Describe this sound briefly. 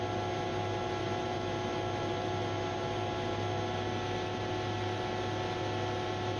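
Airliner engines droning steadily in the cockpit on final approach: a low hum with several steady tones over an even hiss.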